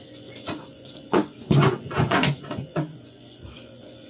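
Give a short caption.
Close-up eating sounds of cooked crab picked apart by hand and chewed: scattered small crackles and clicks of shell and meat.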